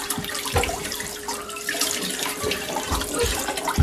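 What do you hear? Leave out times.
Water splashing and trickling back into a plastic bucket as a soaked deer hide is lifted and wrung out by hand, with irregular splashes and knocks. A steady hum runs underneath.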